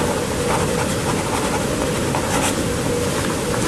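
Felt-tip marker writing a word on paper: faint, short scratchy strokes of the tip across the sheet.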